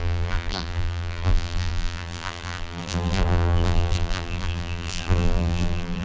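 A capuchin monkey cracking palm nuts by pounding them with a stone hammer on a rock anvil: a series of sharp stone-on-stone knocks at irregular intervals, about eight in six seconds.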